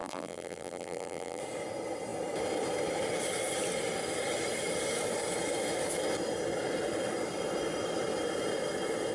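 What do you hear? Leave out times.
Propane cooker burner running steadily under a large aluminium stock pot of water.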